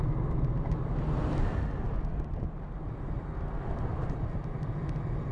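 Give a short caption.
Wind rumbling over a bicycle camera's microphone while riding along a road.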